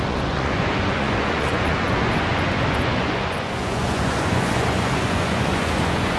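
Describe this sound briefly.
Horseshoe Falls at Niagara rushing steadily: a loud, even noise of falling water, heard close to the brink.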